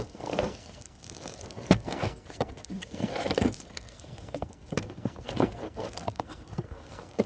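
Rubber car floor mat being set back into the driver's footwell: irregular knocks, thuds and rustling, with one sharper thunk about one and a half seconds in.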